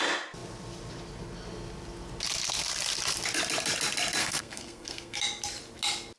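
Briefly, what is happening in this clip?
Kitchen utensil and dish sounds: two sharp knocks.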